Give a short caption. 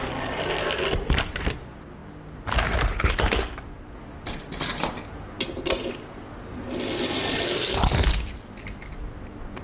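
Toy cars rolling down a wooden board, several runs in turn.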